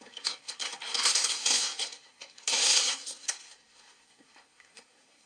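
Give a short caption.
Small candies poured from plastic snack packets rattle and click into a stainless steel pot, along with crinkling of the wrappers.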